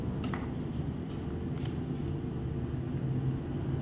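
Steady low mechanical hum, with a few faint light clicks about half a second and about two seconds in.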